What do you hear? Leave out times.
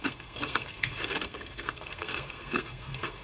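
A person chewing a mouthful of food close to the microphone: faint, irregular small crunches and wet mouth clicks.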